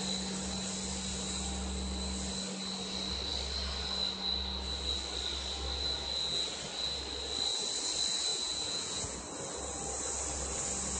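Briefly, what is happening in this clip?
Food extrusion machinery running steadily, driven by electric motors: a continuous low hum with a thin, steady high whine and a hiss on top.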